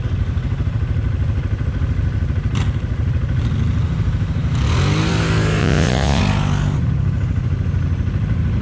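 Quad bike engine idling steadily close by, while another quad drives past at about four and a half seconds in, its engine note louder and falling in pitch as it goes by over about two seconds.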